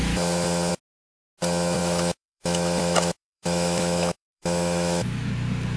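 A steady machine hum with a pitched drone, cut to dead silence four times for a fraction of a second each between about a half and four and a half seconds in; its pitch and tone change a little past four and a half seconds in.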